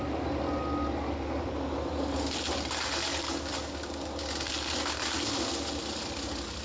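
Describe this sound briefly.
Excavator-mounted flail mower on a Volvo mini excavator running steadily as it cuts and shreds bamboo, with its diesel engine and hydraulics droning under several loud crunching surges as the flail bites into the stalks.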